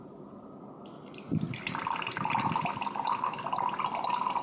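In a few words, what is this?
liquid pouring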